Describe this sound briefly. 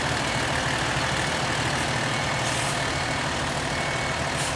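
Ladder fire truck's engine running as it reverses slowly, with its backup alarm beeping.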